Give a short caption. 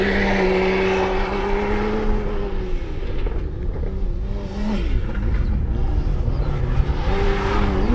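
Mini JCW Rally 3.0i's turbocharged three-litre six-cylinder petrol engine driven hard over sand.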